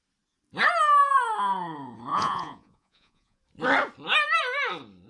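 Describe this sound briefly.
Husky-type puppy barking and howling.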